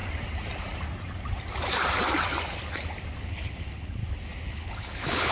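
Small waves washing in shallow water against a rock at the shoreline, swelling twice, about one and a half seconds in and again near the end, over a steady low rumble.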